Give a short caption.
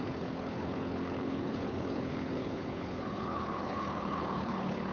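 Rental go-kart running on the track, its engine note rising and falling, with several louder swells along the way.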